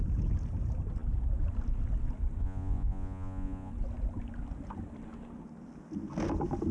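Wind buffeting the microphone of a sailing kayak, with water washing along the hull. The wind eases through the middle, then a sudden louder burst of rustling and splashing comes about two-thirds of the way in, as the kayak sail swings across to the other side.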